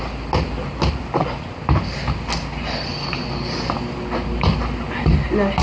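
Irregular knocks and thuds of crutches and feet on artificial grass while a football is kicked about, about eight sharp hits in all, the loudest near the end.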